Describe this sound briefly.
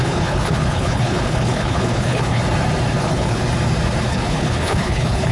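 Audi car idling, a steady low hum heard from inside the cabin with the window down.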